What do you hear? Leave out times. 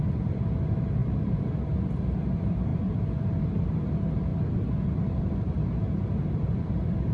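Steady cabin roar of an Embraer E175 jet in flight during the climb: a deep, even noise of the GE CF34 turbofans and the airflow past the fuselage, with a faint steady whine held underneath.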